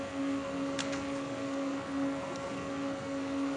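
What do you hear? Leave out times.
Steady machine hum from a CT scanner, a low tone that pulses slightly.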